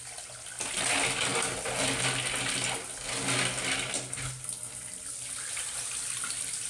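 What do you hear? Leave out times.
Tap water running into a metal basin of freshwater snails in a stainless steel sink, with the snail shells clattering as hands stir and rub them clean.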